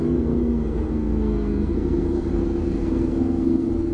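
Kawasaki Z900's inline-four engine running on the road. Its pitch falls over the first couple of seconds as the revs drop, then holds steady.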